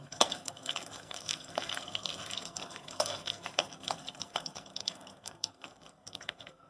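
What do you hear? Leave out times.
Cashews and fennel seeds frying in hot oil and ghee in a kadai: a crackling patter of small pops and sputters.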